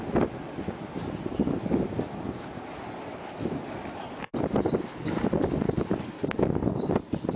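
Irregular footsteps on a hard concrete yard with rustling wind and handling noise on the microphone, broken by a short dropout just before four and a half seconds in.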